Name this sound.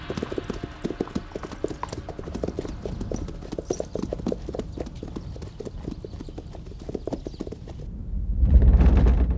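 horse hooves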